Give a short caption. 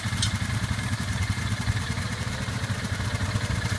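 An ATV engine idling steadily with a low, even putter.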